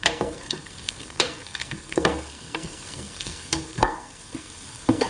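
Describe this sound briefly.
A spatula stirring and scraping winter melon, tomato and green peas around a metal pan.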